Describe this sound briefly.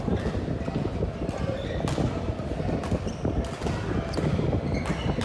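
Badminton rally.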